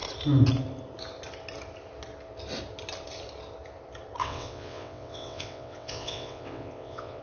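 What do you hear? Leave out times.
Metal fork and spoon clinking and scraping against a plate of instant noodles in short, irregular clicks as the noodles are scooped up.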